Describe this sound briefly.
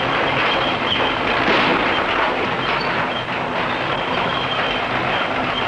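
Crawler bulldozer running and its tracks clattering steadily as it drives.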